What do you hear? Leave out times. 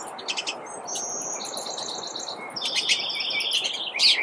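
Several small songbirds chirping and singing, short calls, trills and warbled phrases following one another with hardly a pause.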